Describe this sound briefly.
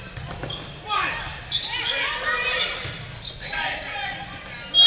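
Volleyball rally in a large gym: players' voices calling and shouting throughout, with sharp smacks of the ball being hit.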